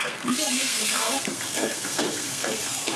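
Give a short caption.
Food frying and sizzling, a steady hiss with scattered clicks and clatter of kitchen utensils.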